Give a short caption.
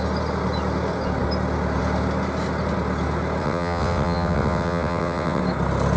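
Fendt 415 Vario tractor's four-cylinder diesel engine running steadily under ploughing load as it pulls a Kverneland ED85 four-furrow plough.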